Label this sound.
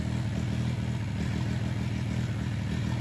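diesel generator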